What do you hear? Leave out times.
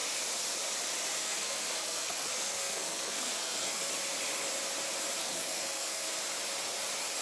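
Steady rushing whine of an aircraft turbine running continuously, with a steady hum-like tone underneath.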